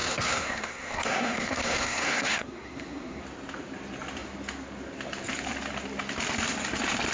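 Downhill mountain bike clattering over a rocky trail, with loud knocks and rattles from tyres, chain and suspension that cut off suddenly about two and a half seconds in. After that comes a quieter rush of tyres on dirt with a few fainter knocks.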